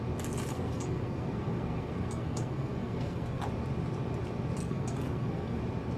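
A person chewing pizza with a closed mouth, giving a few scattered wet mouth clicks and smacks over a steady low hum.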